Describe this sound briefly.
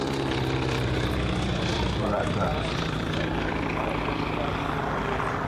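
Boeing P-26 Peashooter's Pratt & Whitney Wasp radial engine in a flypast.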